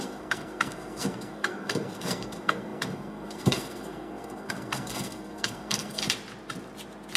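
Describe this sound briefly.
Tin snips cutting through a sheet of black aluminum expanded grille mesh.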